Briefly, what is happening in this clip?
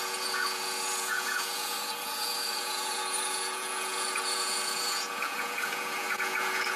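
Bandsaw running and cutting through a pine block: a steady motor hum under the rasp of the blade in the wood.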